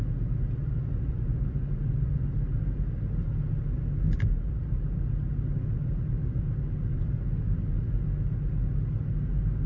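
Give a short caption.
Steady low rumble of a car being driven: engine and tyre noise on the road.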